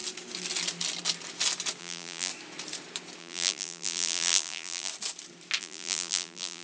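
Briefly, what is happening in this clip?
Scattered light clicks and taps of metal scooter drivetrain parts (pulley and clutch pieces) being handled, with rustling as they are wiped with a rag, over a faint steady low hum.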